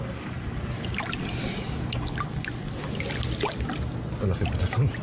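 Hand scoop net swept through river water and lifted out to scoop up a shrimp, with splashing and water pouring and dripping off the mesh, and a few small knocks, the loudest near the end.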